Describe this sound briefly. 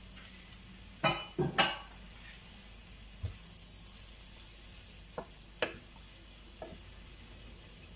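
Wooden spatula stirring and tossing udon noodles and prawns in a nonstick frying pan over a faint steady sizzle, with scattered sharp knocks of the spatula against the pan.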